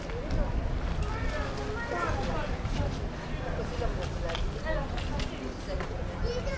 a few tourists and locals were siting on a low wall, waiting for their kids to get tired chasing a numerous flock of pigeons. the birds moving around, flapping their wings, city ambience
28 September, ~11:00